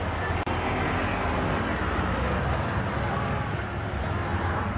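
A tuk-tuk's small engine running steadily under way, with road and traffic noise, heard from inside the open three-wheeler. The sound drops out for an instant about half a second in.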